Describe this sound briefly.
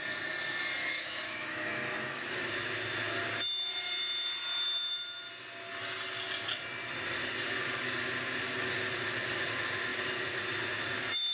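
Table saw running and cutting wood, the blade's steady whine and rasp going on as pieces are fed through, in several separate passes whose tone shifts abruptly from one to the next.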